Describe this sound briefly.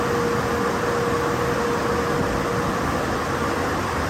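MacNeil car wash blower dryers running: a loud rush of air over a steady motor hum.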